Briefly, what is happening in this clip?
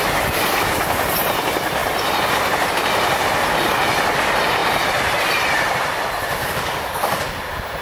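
Amtrak Northeast Regional passenger train passing at speed.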